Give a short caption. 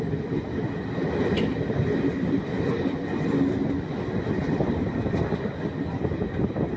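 Express passenger train running at speed, heard from beside an open coach window or door: a steady rumble of the wheels on the rails, with irregular clacks over the track.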